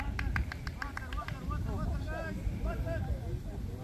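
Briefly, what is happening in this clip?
Men's voices calling out and chatting across an open training pitch.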